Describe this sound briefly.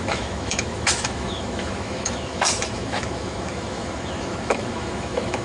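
Irregular light clicks and ticks, about ten of them, over a steady background hiss: handling noise from a handheld camcorder as it is moved about.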